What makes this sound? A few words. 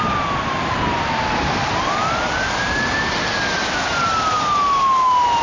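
siren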